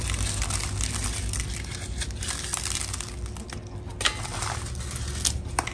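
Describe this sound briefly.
Dried guajillo chiles being torn open and de-veined by hand: dry, papery crackling and crinkling of the brittle chile skins. A low steady rumble runs underneath.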